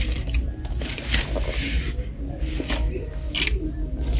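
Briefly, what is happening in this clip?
Close handling noise: rustling with a few sharp clicks and crinkles, over a low steady room hum.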